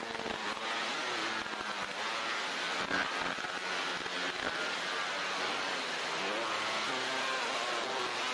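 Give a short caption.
Fiber laser marking machine engraving stainless steel: a steady hiss with warbling tones that shift up and down in pitch as the beam traces the fingerprint pattern.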